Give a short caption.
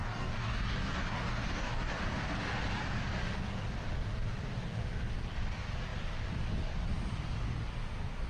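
ATR 72-600's twin Pratt & Whitney PW127 turboprop engines running as the aircraft taxis for departure, over a steady low rumble.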